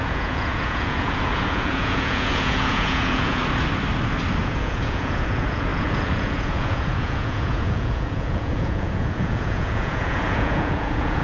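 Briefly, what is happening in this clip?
Road traffic noise.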